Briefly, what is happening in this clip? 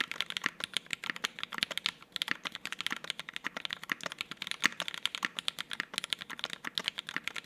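Continuous fast typing on a KFE CE tenkeyless mechanical keyboard with lubed, filmed Hyperglide MX Black linear switches in an aluminum plate and GMK keycaps: a dense stream of keystroke clacks.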